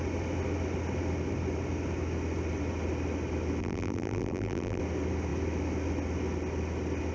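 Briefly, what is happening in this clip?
Triumph Tiger Explorer XRx motorcycle's three-cylinder engine running at a steady cruising speed, a constant low hum with a haze of road and wind noise over it.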